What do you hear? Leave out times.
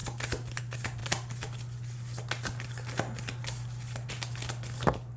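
A deck of cards shuffled by hand.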